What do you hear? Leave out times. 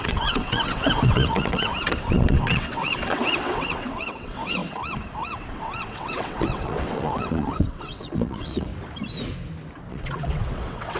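Fishing kayak being pushed off the sand and paddled out: paddle strokes, water swishing against the hull and knocks on the hull.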